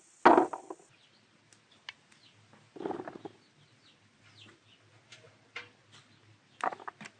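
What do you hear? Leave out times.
Unripe grapes dropping by the handful into a plastic basin.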